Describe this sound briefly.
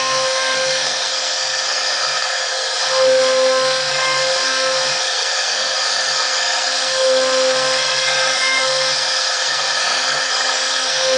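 CNC router spindle running a profile bit along the edge of a wooden frame piece: a steady machine whine with cutting noise.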